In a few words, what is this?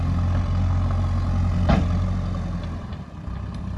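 backhoe loader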